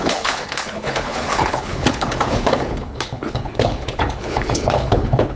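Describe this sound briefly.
Irregular knocks, clicks and scraping as a flat-screen TV's mounting arms are hooked onto a metal wall-mount plate and shifted into place.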